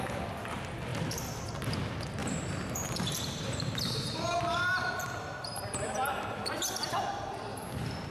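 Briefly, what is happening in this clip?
Basketball game in a large, echoing gym: a ball bouncing repeatedly on the wooden court.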